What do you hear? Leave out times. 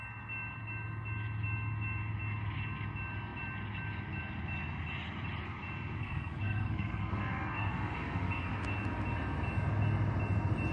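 Diesel locomotives of an approaching freight train rumbling, the low rumble growing steadily louder as the train draws closer. A thin steady high tone runs above it.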